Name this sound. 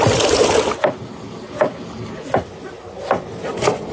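water tap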